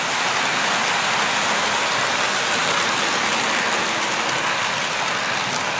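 H0m-scale model train running over its track: a steady rushing hiss of wheels rolling on rail, easing off slightly near the end.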